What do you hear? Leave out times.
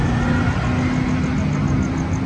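Outdoor theme-park ambience.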